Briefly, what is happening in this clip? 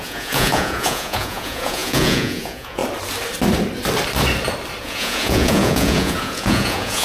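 Boxing sparring: padded thuds of gloved punches landing at irregular intervals, several in quick flurries of two or three, along with the boxers' footwork on the ring canvas.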